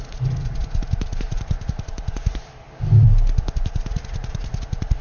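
Hands rubbing and fluttering right at a microphone, making a quick run of soft crackling clicks from skin and fingers. There are two low muffled thumps, one under half a second in and a louder one about two and a half seconds in.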